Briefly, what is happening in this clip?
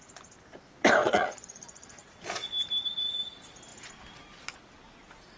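Insects trilling in short, finely pulsed high bursts, with a thin high steady chirp now and then.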